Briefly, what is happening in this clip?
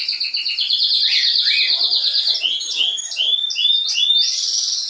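A songbird singing: long, fast, high-pitched trills mixed with runs of quick chirps, the phrase repeating several times.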